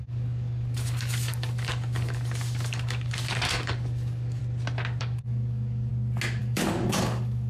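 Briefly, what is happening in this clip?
A steady low hum with scattered clicks and knocks, like objects being handled.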